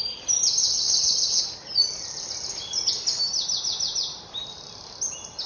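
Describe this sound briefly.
Forest birds calling.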